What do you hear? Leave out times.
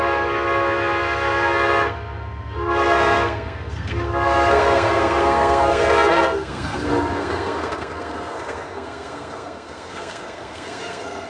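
Horn of an Amtrak passenger train's GE P42DC diesel locomotives, sounding a string of long blasts that ends long, long, short, long for a grade crossing, over the low drone of the diesel engines.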